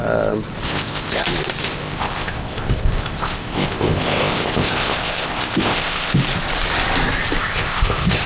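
Dry marsh reeds and cane stalks rustling and crackling as people push through them on foot, with many sharp snaps of stalks breaking. The noise gets denser from about three seconds in, as the camera enters the reeds.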